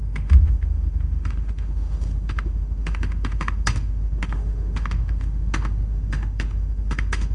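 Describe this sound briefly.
Computer keyboard typing: short, irregular runs of key clicks.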